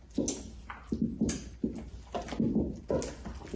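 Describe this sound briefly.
Wooden spoon folding thick, wet cake batter in a stainless steel bowl.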